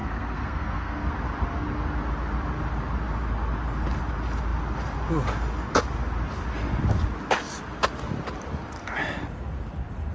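Steady low outdoor rumble. About halfway through, a man lets out a falling 'ooh' after hanging from a pull-up bar. A few sharp clicks and knocks follow over the next couple of seconds.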